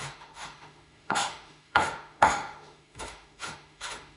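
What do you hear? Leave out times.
Kitchen knife chopping diced carrots on a plastic cutting board.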